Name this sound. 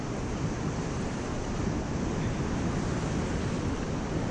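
river rapids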